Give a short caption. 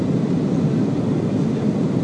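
Steady cabin noise inside a Boeing 737-800 in flight: the drone of its CFM56-7B turbofan engines and the rush of air over the fuselage, heard through the cabin, holding an even level throughout.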